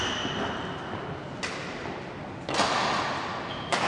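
Four sharp knocks about a second apart, each echoing in a large hall, over a steady background of hall noise.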